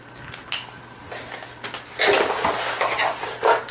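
Handling of art pens and their packaging: a sharp click under a second in, then bursts of rustling from about two seconds in.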